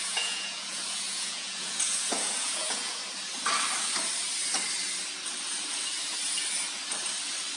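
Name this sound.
hiss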